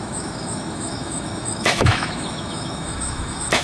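Insects chirping in a steady pulsing rhythm, broken twice by a sharp double knock, about one and a half seconds in and again near the end.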